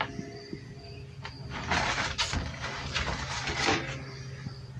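Steel drawer of a metal typewriter desk sliding along its runners for about two seconds, then shutting with a sharp metal clunk about three and a half seconds in.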